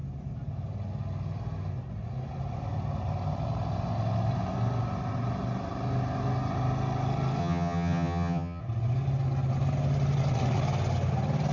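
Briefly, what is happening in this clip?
Monster truck engine revving hard as the truck drives and turns on asphalt.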